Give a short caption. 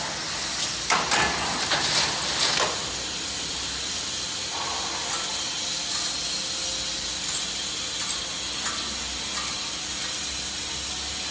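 Bonnell spring assembly machine running, lacing coil springs together: a steady hiss with scattered metallic clicks and clacks.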